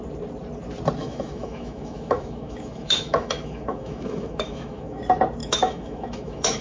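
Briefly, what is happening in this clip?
Utensil clinking and scraping against a ceramic mixing bowl as dry flour mixture is tipped into a stainless steel stand-mixer bowl: a dozen or so sharp clinks and taps at irregular intervals.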